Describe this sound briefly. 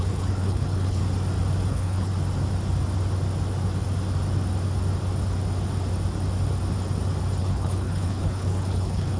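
Cabin noise of a Cessna 208 Caravan in flight: its single PT6A turboprop engine and propeller give a loud, steady drone with a strong low hum, over an even rush of noise that does not change.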